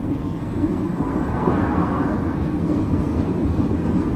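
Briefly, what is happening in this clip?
Stockholm commuter train running along the track, heard from inside the carriage: a steady rumble of wheels and running gear, with a faint high whine that rises and fades.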